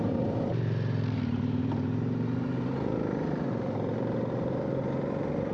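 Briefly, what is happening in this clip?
Motorcycle engine running under load, its pitch rising and falling with the throttle; the sound changes abruptly a few times between shots.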